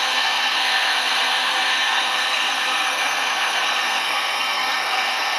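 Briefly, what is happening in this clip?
Electric heat gun running steadily, its fan blowing a constant rush of hot air with a faint motor whine, as it heats ATV plastic to take out white stress marks.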